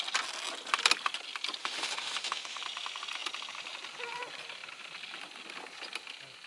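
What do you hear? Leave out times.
A steady high-pitched drone like an insect trill.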